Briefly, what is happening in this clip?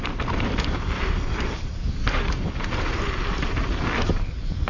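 Mountain bike ridden over a rough dirt trail, heard from a camera on the rider or bike: a continuous rumble full of sharp rattles and knocks from the bike over the ground, with a few brief lulls.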